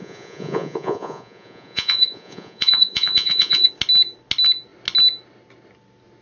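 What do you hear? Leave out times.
Plastic connectors clicking and handled.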